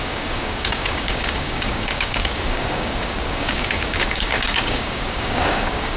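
Computer keyboard typing in two short runs of key clicks, one about half a second in and another around three and a half to four and a half seconds in, with a couple of single clicks near the end.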